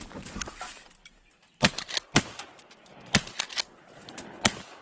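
Shotguns fired by duck hunters at incoming ducks: four loud, sharp blasts starting about two seconds in, the first three quickly one after another and the last near the end, with a few fainter cracks between them.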